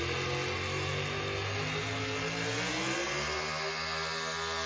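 Pulling pickup truck's engine at full throttle, dragging a weight-transfer sled down the track; the engine's pitch climbs steeply about three seconds in and then holds at very high revs.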